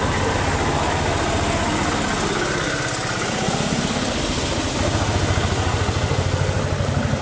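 Small engine of an auto-rickshaw (tuk-tuk) running close by with a rapid putter, growing louder in the second half and dropping away near the end.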